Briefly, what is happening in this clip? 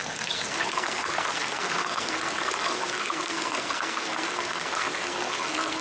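Water from an irrigation pipe splashing into a flooded rice paddy.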